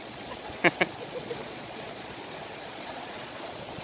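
Steady wash of sea surf breaking over shore rocks. About a second in, two short bursts of a man's laughter stand out above it.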